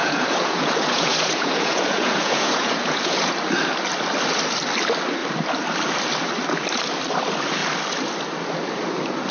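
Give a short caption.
Fast shallow river riffle rushing and splashing around an inflatable PVC boat, with a few brief splashes scattered through.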